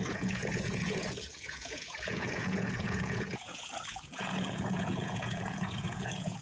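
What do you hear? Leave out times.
A stream of water pours and splashes onto vegetables being washed in a shallow metal tray, running off their surfaces. The sound changes abruptly a few times.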